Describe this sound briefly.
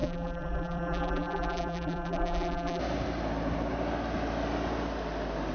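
Bobcat A300 Turbo skid-steer loader's turbocharged diesel engine running steadily while the machine drives carrying a heavy log on its forks. Its engine note shifts slightly a couple of times.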